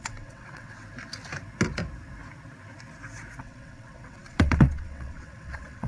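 Scissors snipping through a leather boot shaft beside the zip, then the boot and the cut-off leather handled and bumped on the bench, with dull thumps and rustling about one and a half seconds in and again about four and a half seconds in, the later one loudest.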